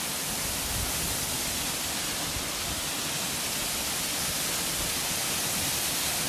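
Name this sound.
waterfall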